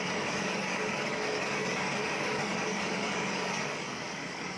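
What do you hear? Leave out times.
A bench drill press motor running steadily.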